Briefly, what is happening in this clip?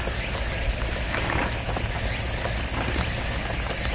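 Steady high-pitched insect chorus.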